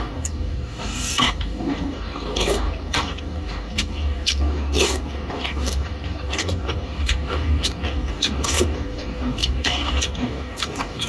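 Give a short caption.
A person eating rice soup: chewing, with sharp clinks and scrapes of a spoon against a ceramic bowl.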